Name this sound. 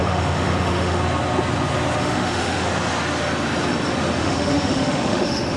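train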